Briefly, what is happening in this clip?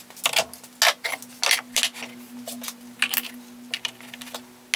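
Scattered sharp clicks and taps of a screwdriver and small screws as a film-faced plywood insert is screwed into a router table fence, about a dozen in all.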